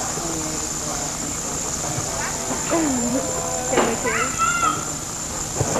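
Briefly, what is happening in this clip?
Small children's voices.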